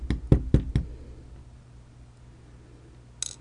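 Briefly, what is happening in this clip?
Light clicks of small lock parts being handled while a Clavis F22 lock cylinder is taken apart pin by pin.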